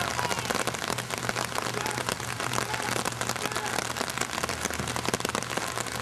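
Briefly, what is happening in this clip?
Steady rain falling, an even dense hiss of drops.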